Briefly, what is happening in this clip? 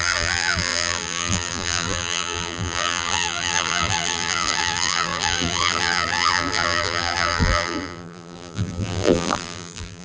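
Spinning reel being cranked to bring in a hooked fish, a steady wavering whir.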